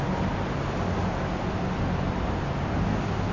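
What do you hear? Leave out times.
A steady engine drone: a low, even hum over a constant rushing noise.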